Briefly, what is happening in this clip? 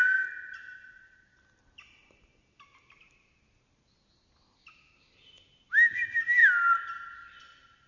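Recorded sooty-headed bulbul (kutilang) calls played from phone speakers.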